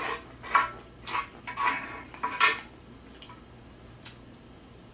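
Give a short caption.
A spoon scraping and clinking against a flat griddle pan as fried rice is scooped off its surface.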